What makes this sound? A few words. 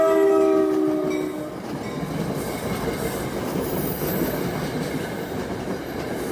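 train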